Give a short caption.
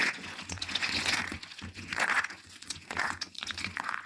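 Dry soap plates crushed and crumbled between the hands.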